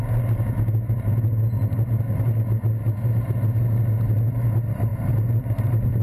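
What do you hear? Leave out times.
A few light knocks.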